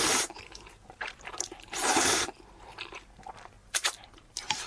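A person slurping spicy noodles, two long loud slurps about two seconds apart, with wet chewing and small mouth clicks between and after them.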